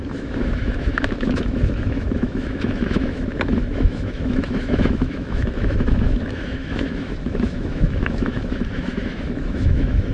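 Mountain bike being ridden over dirt and grass trail: a continuous rolling rumble from the tyres, with frequent small clicks and rattles from the bike as it goes over bumps.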